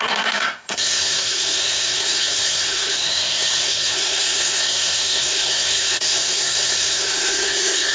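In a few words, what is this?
belt grinder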